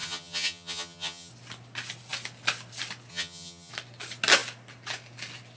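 Tarot cards being shuffled by hand: a quick run of short card swishes and taps, about three a second, the loudest about four and a half seconds in.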